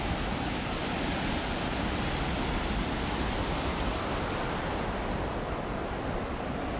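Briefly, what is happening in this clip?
Fast mountain-river water rushing through a concrete channel and tumbling over low stepped weirs as whitewater.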